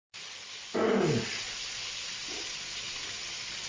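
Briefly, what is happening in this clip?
Steady hiss of background noise.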